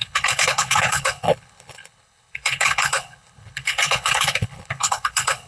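Typing on a computer keyboard in four quick bursts of rapid key clicks, each press sounding as software-imitated IBM keyboard clicks.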